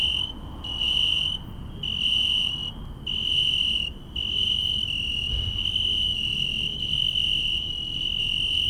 Alšova, Židlochovice, Czechia - Oecanthus Pellucens in Zidlochovice
Oecanthus Pellucens, it is a typical insect in this town. It creates a typical summer soundscape of this area. This recording shows night chorus of oecanthus pellucens.